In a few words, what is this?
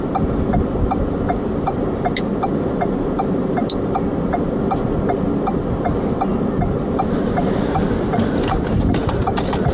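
vehicle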